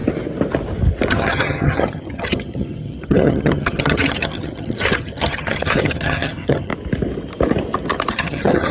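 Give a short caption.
Fireworks going off, a dense, irregular run of sharp pops and crackles.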